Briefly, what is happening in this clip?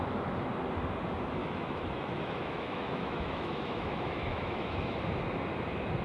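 An Airbus A350's two turbofan engines at takeoff thrust as the jet rolls down the runway and lifts off: a steady, continuous jet roar.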